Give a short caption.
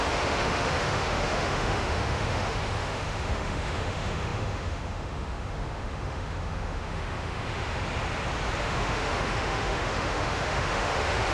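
Sea surf washing ashore.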